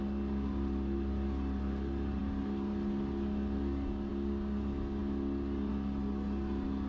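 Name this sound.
boat engine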